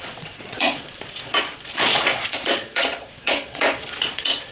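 About a dozen sharp metallic clinks and clicks at irregular intervals: metal parts being handled as the hydraulic reel motor is taken off a John Deere 2500 greens mower's cutting unit.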